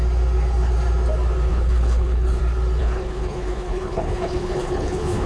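Train running: a steady low rumble with a constant mechanical tone over it. A little past halfway the deepest part of the rumble eases and turns rougher.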